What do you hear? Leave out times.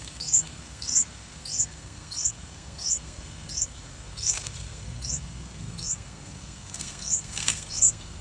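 Yellow-vented bulbul nestlings begging for food.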